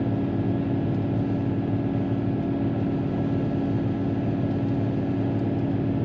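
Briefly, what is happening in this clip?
Caterpillar motor grader's diesel engine running at a steady pitch under load, heard from inside the cab.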